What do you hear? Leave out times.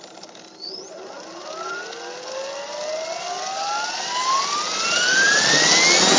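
Align T-Rex RC helicopter spooling up on its pad.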